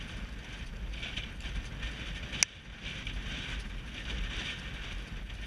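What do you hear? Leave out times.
Wind buffeting the microphone of a camera carried by a rider at the gallop, over the pounding hoofbeats of racehorses galloping on turf.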